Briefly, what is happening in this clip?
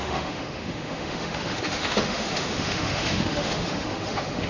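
Toyota Land Cruiser's 4.7-litre V8 engine running steadily at low speed as it crawls over snow, with wind buffeting the microphone.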